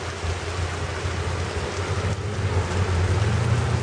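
Heavy rain pouring down onto a flooded street: a dense, steady hiss. A low rumble underneath grows a little louder near the end.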